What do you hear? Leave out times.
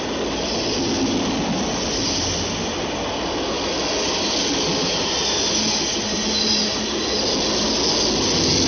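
Freight cars of a long CN mixed-freight train rolling past close by at speed.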